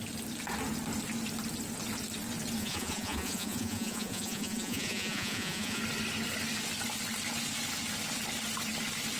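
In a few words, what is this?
frying pan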